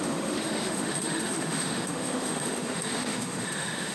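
A chihuahua whimpering faintly.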